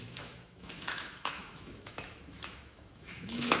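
Footsteps on a debris-strewn floor, heard as a string of irregular light taps.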